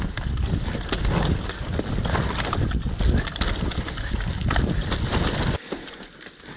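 Mountain bike running fast down a dirt trail: a dense rumble of tyres on loam with rattling knocks from the bike, mixed with wind noise on the camera microphone. The rumble cuts off suddenly about five and a half seconds in, leaving quieter trail noise with a few clicks.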